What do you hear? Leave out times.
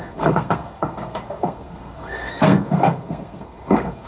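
Screwdriver tip clicking and scraping against the metal retaining clip of a Ford tailgate lock cylinder and its plastic handle housing as the clip is pried out: a string of irregular sharp clicks and small knocks.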